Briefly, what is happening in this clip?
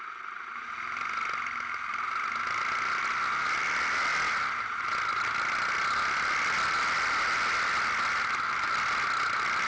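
Quad bike (ATV) engine idling steadily while stopped.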